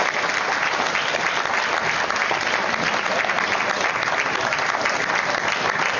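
Audience applauding: many people clapping together in a steady, dense round of applause.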